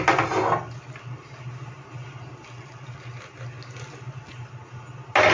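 An aluminium pot and its tongs clattering against a gas stove while chai is strained. There is a brief rush of noise at the start, then a faint steady low hum, and a few loud metal clanks near the end.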